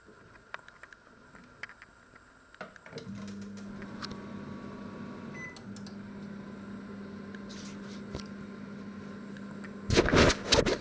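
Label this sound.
microwave oven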